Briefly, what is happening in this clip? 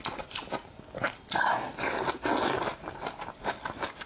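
Close-miked eating of skewered bok choy in chili sauce.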